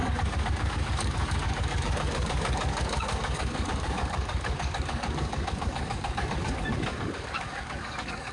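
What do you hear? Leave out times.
A công nông farm truck's diesel engine starts abruptly and runs with a fast, even chugging beat as the truck drives off.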